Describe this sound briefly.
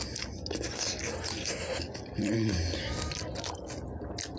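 Close-miked chewing and crunching of raw green chillies soaked in pani puri water, with sharp crisp clicks and wet mouth sounds throughout.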